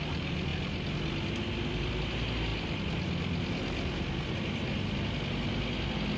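Scania OmniCity bus's diesel engine running steadily with the bus under way, heard from inside the passenger saloon along with road and body noise.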